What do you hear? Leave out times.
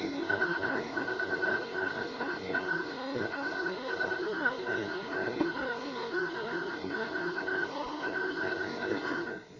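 Realistic DX-66 shortwave receiver with an added BFO being tuned: steady static hiss with heterodyne whistles. One whistle sweeps down in pitch as the dial turns.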